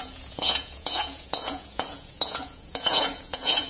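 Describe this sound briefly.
Hot tempering (tadka) of mustard seeds, urad dal and curry leaves in oil sizzling as it is poured onto curd rice.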